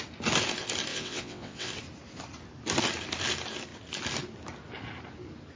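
Beads being handled and picked through while they are threaded onto choker wire: rustling with small clicks, in several short spells.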